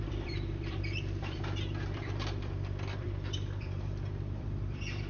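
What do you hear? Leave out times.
Excavator's diesel engine running steadily, with scattered knocks and clanks of metal over it.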